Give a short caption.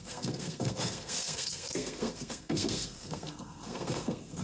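Cardboard box and packing rustling and crackling as a small portable television is unpacked.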